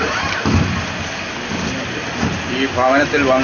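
Indistinct voices over a steady background hiss, with one person's voice louder for about the last second.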